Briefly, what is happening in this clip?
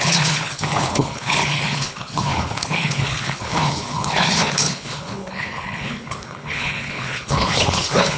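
Two dogs, an American bulldog and a red heeler (Australian cattle dog), growling steadily while they play-fight and tug over a toy, with scuffling and many sharp clicks throughout.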